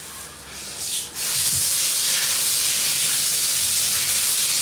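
Kitchen tap turned on about one and a half seconds in, then water running steadily into the sink.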